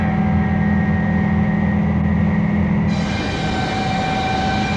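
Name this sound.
log saw; tractor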